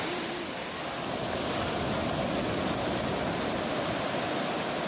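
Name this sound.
ocean surf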